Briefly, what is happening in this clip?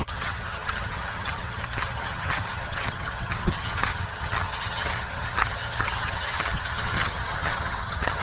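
Footsteps on a tarmac path, faint and irregular, over a steady low rumble.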